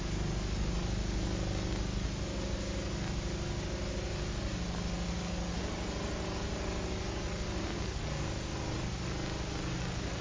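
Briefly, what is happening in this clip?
Steady buzzing tone of a radio homing beacon, heard through a direction-finding receiver.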